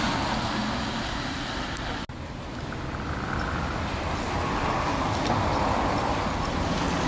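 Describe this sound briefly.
Homemade cargo-bike camper riding over wet brick paving, its welded frame and load rattling and clattering over the bricks, with tyre noise.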